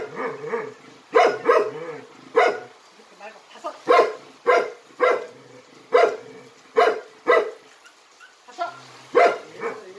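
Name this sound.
dog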